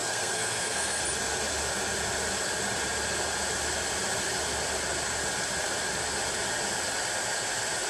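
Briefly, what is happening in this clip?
Steady rushing hiss of an air blower running.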